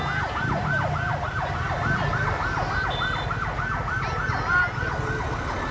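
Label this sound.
siren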